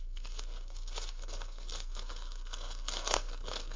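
Aluminium foil crinkling as hands unwrap a foil-wrapped taco: a run of irregular crackles, with a louder crackle a little after three seconds in.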